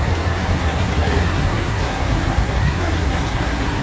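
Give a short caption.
Steady hiss of light rain falling, over a constant low rumble.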